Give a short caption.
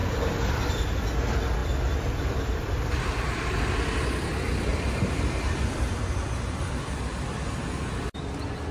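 Steady low rumble of street traffic and vehicle engines.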